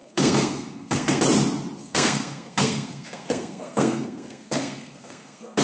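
Boxing gloves striking focus mitts in padwork, about ten sharp smacks at a steady pace of roughly one every two-thirds of a second, each echoing in a large hall.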